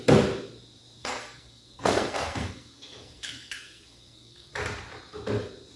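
Hand tools being picked up and set down on a workshop tool table: a series of separate knocks and clinks, the loudest a little under half a second in, one with a brief ring about three and a half seconds in.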